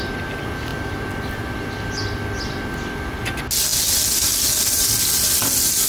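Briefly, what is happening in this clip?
Butter and cubed apple frying in a nonstick pan.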